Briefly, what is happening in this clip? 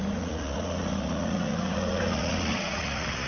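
Off-road 4x4 engine revving as the vehicle drives through deep water.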